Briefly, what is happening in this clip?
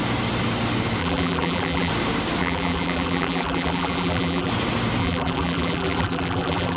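Cessna 152's four-cylinder Lycoming O-235 engine and propeller running steadily, heard from inside the cabin with a constant rush of airflow noise over it.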